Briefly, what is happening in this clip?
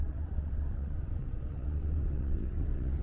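Emergency vehicle siren wailing slowly up and down.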